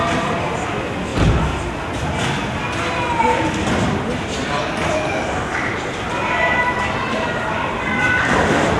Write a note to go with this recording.
High-Deck, multi cultural residential area from the 70/80s, pedestrian areas are above street levels, ambience on a late summer evening. (SD702, Audio Technica BP4025)